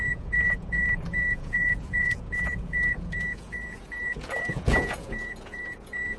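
A car's warning chime beeping steadily at one high pitch, about two and a half beeps a second, over a low cabin rumble, with a single thump about five seconds in.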